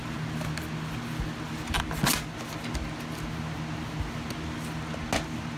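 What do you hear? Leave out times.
Handling noise of a plastic VHS cassette and its cardboard sleeve.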